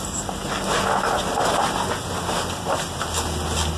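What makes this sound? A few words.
fabric rustling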